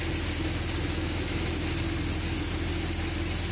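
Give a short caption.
Balwan Hadamba thresher running steadily while it threshes pigeon pea (tur): a constant machine drone with a low hum and no breaks.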